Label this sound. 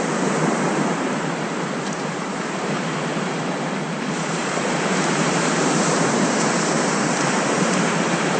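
ocean waves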